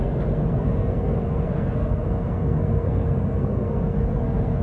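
Diesel freight locomotives running steadily while backing a train of refrigerated boxcars: a continuous low rumble with a constant hum.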